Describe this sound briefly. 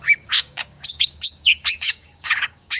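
Long-tailed shrike (cendet) singing a fast, continuous chatter of short, sharp notes.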